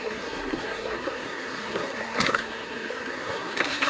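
Small mountain creek flowing steadily over rocks, with a brief sharp splash-like sound about two and a half seconds in and a few more short sounds near the end.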